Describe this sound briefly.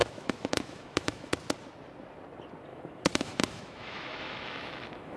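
Fireworks finale.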